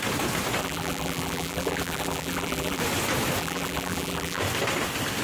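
Heavy rain pouring down in a steady, loud downpour.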